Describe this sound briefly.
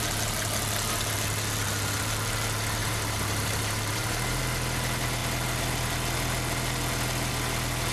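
1990 Jeep Cherokee XJ's 4.0-litre inline-six idling steadily, running on freshly installed fuel injectors.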